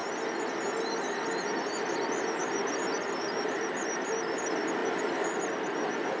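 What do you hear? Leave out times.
Model train running on the layout track: a steady running noise with high, flickering squeals from wheels on the rails.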